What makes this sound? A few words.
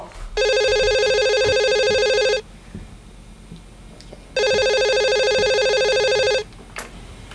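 telephone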